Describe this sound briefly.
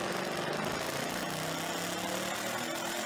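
Ford Mustang engine running hard at high revs on a chassis dynamometer, loud through an Armytrix header-back valved exhaust.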